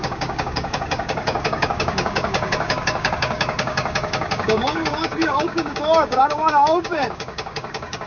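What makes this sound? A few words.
truck engine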